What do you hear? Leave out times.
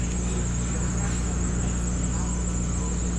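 Steady electrical background hum with a constant high-pitched whine; nothing else stands out.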